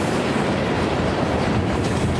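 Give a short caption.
Freight cars rolling past, their steel wheels clattering over the rails with some wheel squeal on the curve.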